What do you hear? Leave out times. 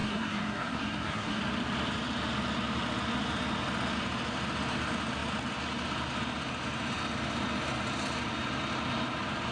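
Claas Jaguar 970 forage harvester's V8 engine and chopper running steadily under load while chopping standing millet, with the tractor towing the silage wagon running alongside.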